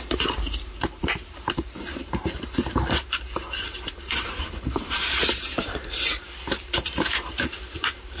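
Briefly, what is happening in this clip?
Fingers handling a cardboard box and sliding instant photo prints out of a cardboard pocket: scattered scrapes, rustles and small clicks of paper and cardboard.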